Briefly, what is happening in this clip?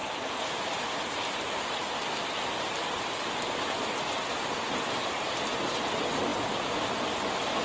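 Steady rain falling during a thunderstorm.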